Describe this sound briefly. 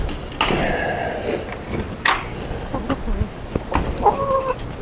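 Chickens calling.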